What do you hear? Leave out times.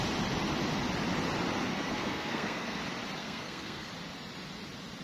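Sea water rushing.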